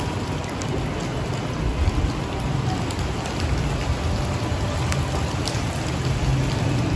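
Steady rain falling on wet pavement: an even hiss with a few scattered drop ticks.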